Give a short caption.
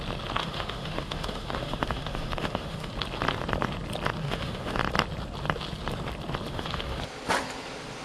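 Gravel bike riding, heard from a handlebar-mounted camera: a low rumble of tyres and wind on paved road.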